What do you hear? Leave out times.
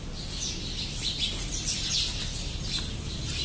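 Small birds chirping continuously in quick, short notes.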